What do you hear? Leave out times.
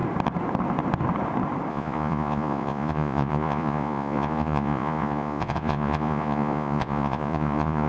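Aerial fireworks shells bursting in a rapid volley, with overlapping bangs and crackling.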